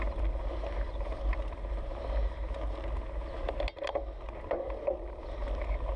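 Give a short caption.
Mountain bike riding uphill on concrete, its knobby tyres rolling with a steady rumble and hum on the bike-mounted camera's microphone.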